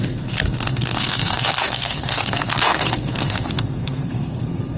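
Gloved hands handling a stack of hockey trading cards: a dense rustling and scraping of card stock for about four seconds, then only faint handling.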